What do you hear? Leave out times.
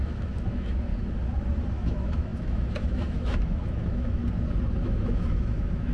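Air handler blower running with a steady low rumble of moving air.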